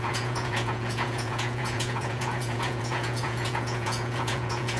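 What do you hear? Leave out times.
Belt-driven line-shaft drive running an antique Canedy-Otto camelback drill press. It makes a steady hum with rapid, uneven ticking from the flat belts, which are run loose.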